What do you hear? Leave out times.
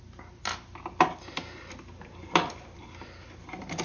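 Screwdriver working screws out of a radio's plastic casing: scattered sharp clicks and short scrapes of the tool and screws against plastic, over a faint steady low hum.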